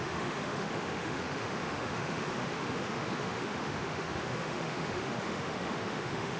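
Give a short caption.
Floodwater of a swollen river pouring over a reservoir dam's spillway: a steady, loud rush of water.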